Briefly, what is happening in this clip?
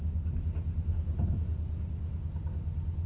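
Low, steady rumble of an idling engine.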